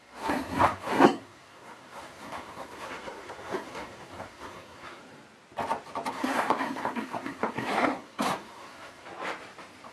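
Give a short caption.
A hand tool filing and scraping the edges of a stainless steel rudder iron fitting in several bursts of quick strokes, with short pauses between them.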